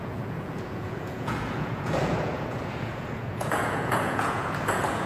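Table tennis ball being hit back and forth in a rally, clicking off the paddles and bouncing on the table. A quick, uneven run of sharp ticks starts about halfway through.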